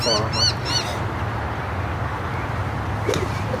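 A golf iron strikes the ball: one sharp click about three seconds in. In the first second, a bird gives a quick run of about five high, arched calls.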